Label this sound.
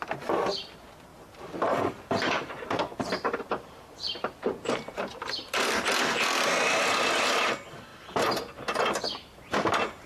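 impact wrench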